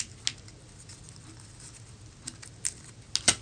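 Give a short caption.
Crinkling, rustling and small crisp clicks of a preserved rose being handled, its petals worked by fingers.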